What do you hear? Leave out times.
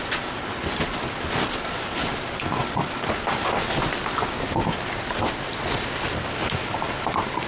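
Siberian husky nosing and pawing at a fleece blanket and couch cushions, the digging motion of a dog trying to bury a bone: faint, irregular scratches, fabric rustles and soft clicks.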